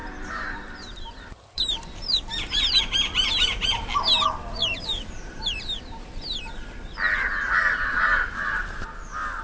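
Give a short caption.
Birds chirping and calling, with quick repeated notes.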